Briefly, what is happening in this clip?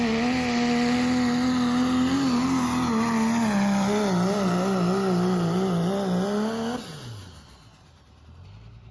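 Diesel four-wheel-drive pickup truck pulling a sled at full throttle, its engine note held high and steady.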